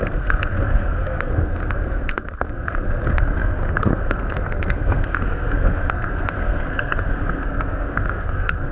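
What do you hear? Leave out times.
A car driving, heard from inside: steady road and engine noise.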